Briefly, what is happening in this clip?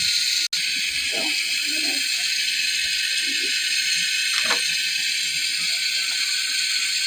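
Steady hiss of a pan of milk boiling hard on a gas stove.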